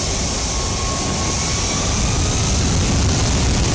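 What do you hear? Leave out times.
Twin-engine jet airliner's engines spooling up for takeoff at close range.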